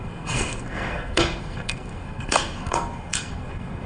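Sharp mechanical clicks and snaps of a Pentax K1000 35mm film camera being worked by hand: the rewind knob pulled up and the back popped open, then the body handled and set down. There is a light rustle early, one click about one and a half seconds in, and three more in quick succession about two and a half to three and a half seconds in.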